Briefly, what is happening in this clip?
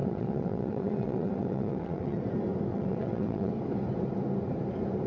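Jet airliner cabin noise in flight: a low, steady rumble of engines and airflow with a faint hum.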